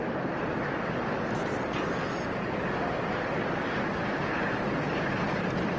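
Merchant Navy class steam locomotive 35028 Clan Line working hard as it approaches: a steady rushing exhaust noise that grows a little louder near the end, with wind buffeting the microphone.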